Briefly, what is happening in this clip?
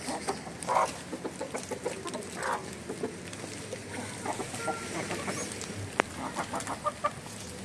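A flock of domestic chickens, hens with a rooster, clucking in short, scattered calls while pecking at scattered feed.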